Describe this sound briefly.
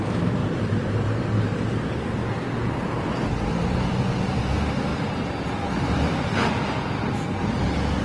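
Street traffic with heavy vehicles such as trucks driving by, their engines running as a steady rumble.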